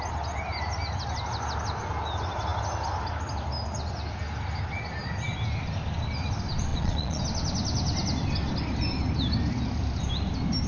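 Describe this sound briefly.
Songbirds chirping and singing rapid trills, many calls overlapping throughout.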